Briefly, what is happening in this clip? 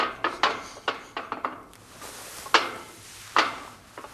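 Irregular clicks and knocks of a metal pull-up bar and its rack uprights as a man grips the bar, hangs and swings his body through a skin-the-cat rotation.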